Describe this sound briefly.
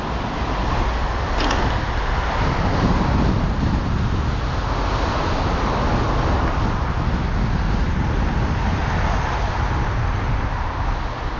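Strong wind buffeting a handheld action camera's microphone.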